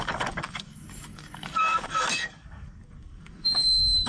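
Metal lever latch and fittings of a wooden field gate clicking, scraping and clinking as the latch is worked and the gate is pushed open. There is a short squeak just after three and a half seconds in, then a loud metallic clatter at the end.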